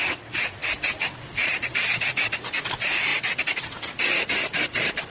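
Aerosol spray-paint can hissing in many short, faint bursts as paint is sprayed on.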